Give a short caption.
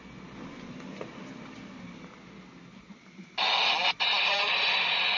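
Low engine and cabin rumble from a Suzuki Jimny crawling along a rough track.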